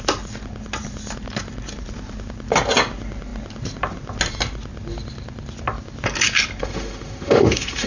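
Light clicks and taps of trading cards and clear plastic card holders being handled and set down on a table, with a louder knock near the end.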